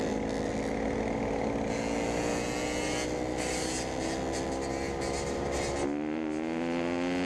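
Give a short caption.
Dirt bike engine running close to a helmet camera, its revs climbing and falling as the rider accelerates and shifts.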